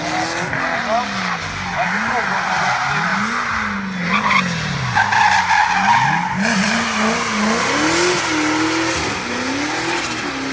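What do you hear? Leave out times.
Drift car's engine revving up and down over and over through the drift, with its tyres squealing and skidding on the asphalt.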